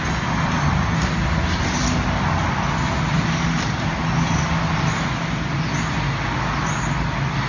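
A steady low mechanical hum, with a few faint clicks. In the second half a run of short, faint high chirps comes about every two-thirds of a second.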